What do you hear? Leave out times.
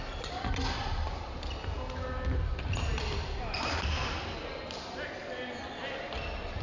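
Badminton play echoing in a gymnasium: many sharp racket strikes and footfalls on the hardwood court, with voices in the background.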